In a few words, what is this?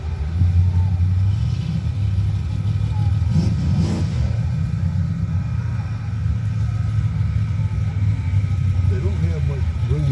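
car engine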